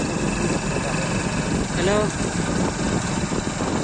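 Motorcycle engine running steadily while riding along a road, with road and wind noise. A voice calls "hello" once about two seconds in.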